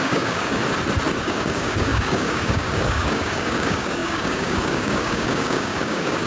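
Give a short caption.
Heavy rain falling steadily on a tarp overhead and the ground around it, as an even, continuous noise.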